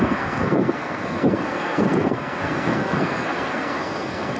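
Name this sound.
diesel train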